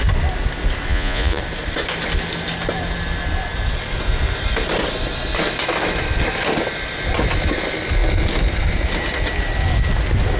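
Charcoal fire in a stainless-steel firepit crackling with scattered sharp clicks. In the second half, metal tongs knock and scrape as they move the coals, while gusts of wind rumble on the microphone.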